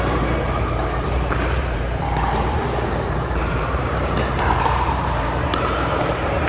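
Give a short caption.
Background chatter in a large room over a steady low hum, with a few sharp knocks at irregular intervals.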